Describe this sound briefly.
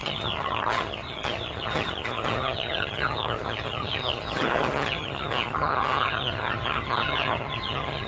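A flock of chickens clucking and calling.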